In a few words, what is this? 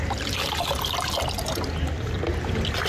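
poured water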